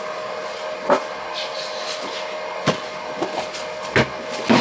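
Photo prints and paper sheets handled in gloved hands and set against a shallow print box: a few short sharp taps and light paper rustles, the loudest about a second in and near the end, over a faint steady hum.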